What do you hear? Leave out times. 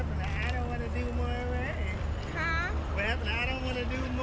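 Motorcycle engine idling with a steady low rumble.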